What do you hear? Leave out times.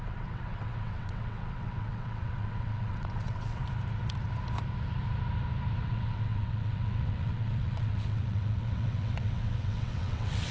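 Approaching BNSF freight train.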